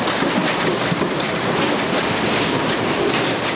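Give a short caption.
Optical tomato sorter-sizer running: a steady, dense mechanical clatter from its conveyor and cup lanes, with tomatoes carried under the spinning brush.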